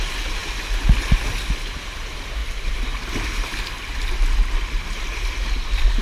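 Fast, shallow creek water rushing and splashing around a kayak's bow as it runs a rocky riffle, with a few short knocks.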